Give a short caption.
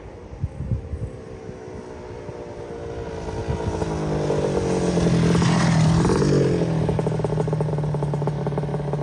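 Drag-race underbone motorcycle engine at full throttle.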